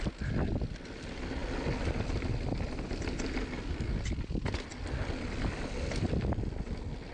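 A Marin Mount Vision 8 mountain bike rolling fast down a dirt singletrack: steady tyre rumble and wind buffeting the microphone, with frequent sharp clicks and knocks from the bike as it rattles over bumps and roots.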